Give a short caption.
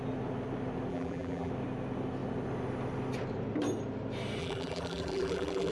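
Heavy wrecker's diesel engine running steadily.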